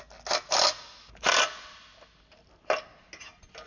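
Cordless impact driver tightening bolts on a fabricated sheet-metal intake manifold, in a few short bursts with sharp metallic clicks. The loudest burst comes about one and a half seconds in, and a last click follows near 3 seconds.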